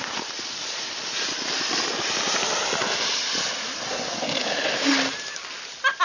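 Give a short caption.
Rough scraping hiss of a person's clothing sliding down a frozen waterfall over ice and packed snow.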